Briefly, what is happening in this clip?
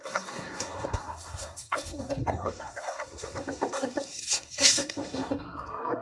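Aseel chickens, roosters and hens, clucking continuously, with sharp clicks and knocks now and then.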